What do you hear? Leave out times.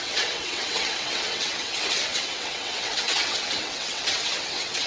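Heavy rain and hail pelting a wet road: a dense, steady hiss of downpour with many sharp ticks of hailstones striking.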